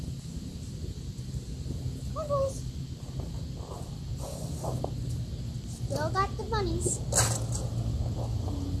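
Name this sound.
phone handling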